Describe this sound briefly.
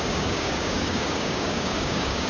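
A large waterfall on a river swollen by heavy rain, its water rushing down in a steady, unbroken roar of noise.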